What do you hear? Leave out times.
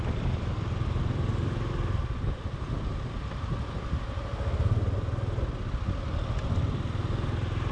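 Motor scooter engine running steadily while riding slowly, with road noise.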